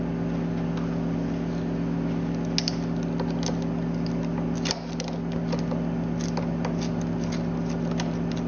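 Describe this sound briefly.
Ratchet and socket clicking in short, irregular runs of metallic ticks as a 10 mm nut under the clutch lever perch is backed off, over a steady low hum.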